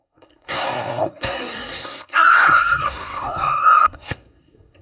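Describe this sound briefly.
Breathy, wheezing gasps.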